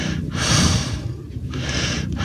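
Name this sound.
breathing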